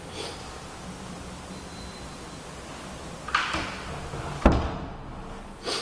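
Steady hiss with a few brief rustling swishes and one sharp thump, the loudest sound, a little past the middle.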